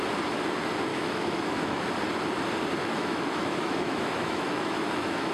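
Ladder fire truck running its pump at full flow: a steady loud rush from the diesel engine driving the fire pump and the heavy stream of water from the aerial ladder's monitor, as the aerial waterway is tested for its required flow and pressure.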